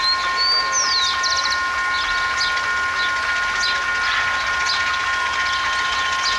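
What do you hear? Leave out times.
Distant ALCo RSD16 diesel locomotive approaching with an empty train: a low rumble under a steady high ringing tone, with short bird chirps over it.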